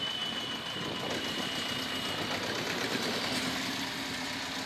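The two-cylinder diesel engine of a 2003 TAFE 25 DI tractor idling steadily.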